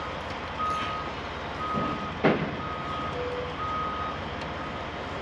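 Vehicle backup alarm beeping about once a second, one steady pitch, pausing briefly and starting again near the end. A single sharp knock about two and a half seconds in is the loudest moment.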